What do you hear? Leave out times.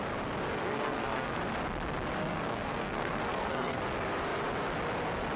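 Honda CBR600RR's inline-four engine running at road speed, mixed with heavy wind rush on the bike-mounted camera's microphone, loud and steady throughout.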